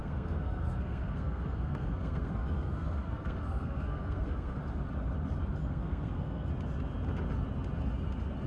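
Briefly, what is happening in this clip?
A steady low rumble, unchanging throughout.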